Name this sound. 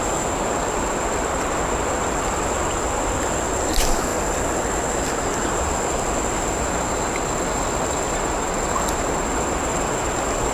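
river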